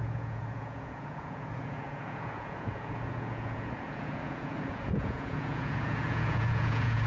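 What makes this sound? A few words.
train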